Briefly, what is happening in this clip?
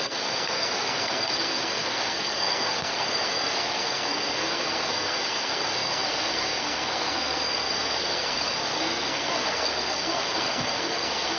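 Steady rushing of river water.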